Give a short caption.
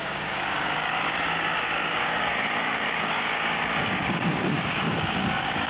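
Husqvarna 372XP two-stroke chainsaw running at high revs as it cuts into an oak trunk.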